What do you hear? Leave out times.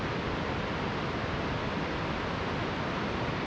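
A steady, even rushing noise, wind-like, holding one level throughout with no gusts or separate events.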